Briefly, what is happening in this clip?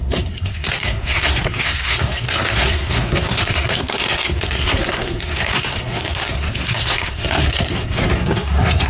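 Gym chalk, fresh white blocks mixed with orange-dyed chalk, being crushed and crumbled in the hands: a dense, irregular crunching and crackle of breaking chunks and powder.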